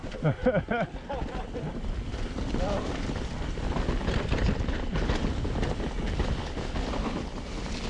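Wind noise on the microphone and mountain bike tyres rolling over leaf-covered, muddy dirt trail while riding downhill, a steady rushing noise. A man laughs briefly at the start.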